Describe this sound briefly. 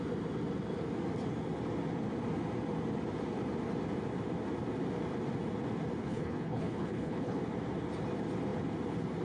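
Steady roar of an Airbus A319 in flight, heard inside the passenger cabin: engine and airflow noise, deep and unchanging.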